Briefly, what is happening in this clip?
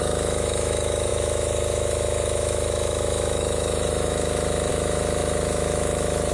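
Diesel engine of a forestry machine running steadily.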